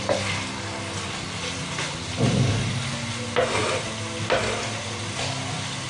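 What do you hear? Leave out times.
Gobi Manchurian (sauce-coated fried cauliflower with onion and capsicum) sizzling in a wok while a wooden spatula stirs it, with a few sharp clacks of the spatula against the pan.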